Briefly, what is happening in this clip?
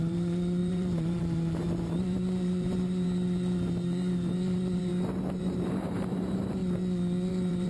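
Multirotor drone's electric motors and propellers humming steadily, heard from the camera on board.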